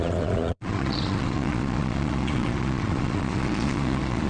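Outdoor ambience: a steady low rumble with a faint steady hum and a few faint high chirps. The sound cuts out for an instant about half a second in and dips again near the end.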